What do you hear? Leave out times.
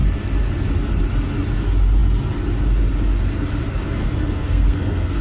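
Fuel-oil burner on a boiler running: a steady rumble of fan and flame with a constant hum.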